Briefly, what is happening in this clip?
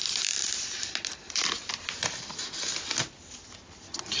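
Protective wrap being peeled off a tablet.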